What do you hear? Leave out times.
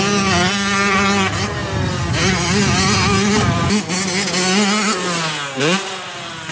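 Motocross bike engines revving, the pitch climbing and dropping again and again as the throttle opens and closes, with a high buzzing tone.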